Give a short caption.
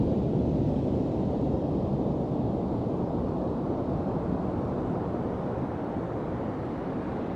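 Small waves breaking on a sandy beach and washing up the shore.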